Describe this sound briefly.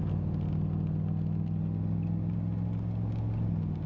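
Steady low drone of a car's engine and road noise heard inside the moving vehicle, shifting slightly in pitch a few times.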